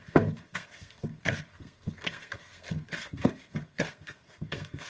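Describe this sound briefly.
Hands kneading half-cake dough in a plastic bowl.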